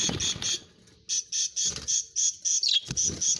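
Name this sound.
budgerigar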